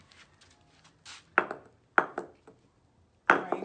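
Metal hammer striking a rock on brick pavers: several sharp blows, each with a short metallic ring, the last one followed by a few quick knocks near the end.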